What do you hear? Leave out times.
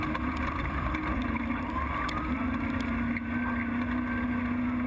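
Off-road prerunner race truck engine running hard at speed over dirt, under a steady rumble of wind and road noise.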